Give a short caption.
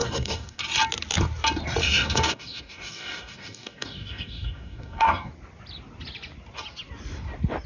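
Farmyard fowl calling amid scattered knocks and clattering.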